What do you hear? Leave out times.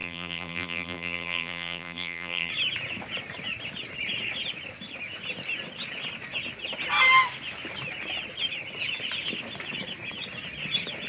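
A large flock of week-old domestic ducklings peeping nonstop in a dense, high-pitched chorus.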